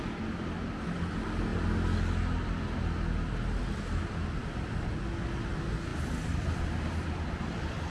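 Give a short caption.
Busy city street traffic.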